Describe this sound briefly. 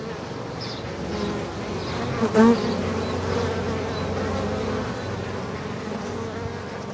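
Honey bees buzzing in a steady hum that fades in and slowly fades away.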